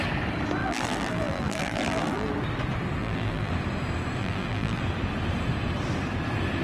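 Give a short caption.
Small electric motor and propeller of a homemade cardboard RC airplane running steadily on the ground, mixed with wind noise.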